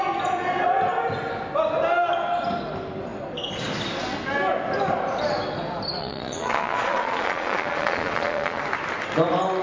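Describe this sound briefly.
Live basketball game in a gym hall.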